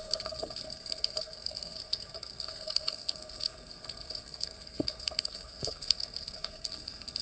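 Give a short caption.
Underwater ambience: a dense crackle of tiny clicks over a steady hum.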